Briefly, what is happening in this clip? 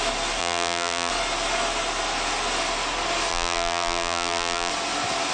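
Sawmill band saw running steadily: an even, constant hiss of the blade and motor with one steady tone above it.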